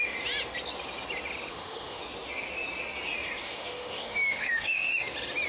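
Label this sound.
bird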